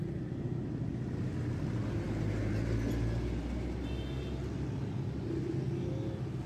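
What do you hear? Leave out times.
Road traffic passing by.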